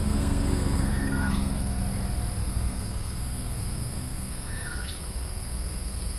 青蛙阿婆家, Taomi Ln., 埔里鎮 - Bird calls
Bird calls, Insects sounds